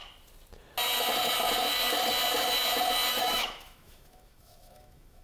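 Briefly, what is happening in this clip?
Power drill boring out the hole in a thick steel bracket tab held in a bench vise, enlarging it a little at a time so a bolt can reach the rivet nut without binding. It runs in bursts.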